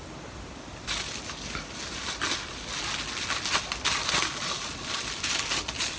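Packaging crinkling and rustling as it is handled, starting about half a second in and going on in irregular crackly bursts.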